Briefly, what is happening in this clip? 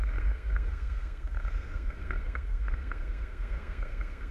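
Wind buffeting a GoPro's microphone during a downhill ski run, a constant low rumble, over the steady hiss and scrape of skis on packed snow.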